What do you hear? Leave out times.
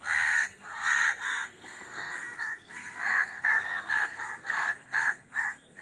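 A group of house crows cawing.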